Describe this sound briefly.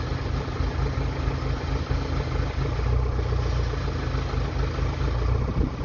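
A loader tractor's engine running steadily while working its loader hydraulics to lift a backhoe's boom.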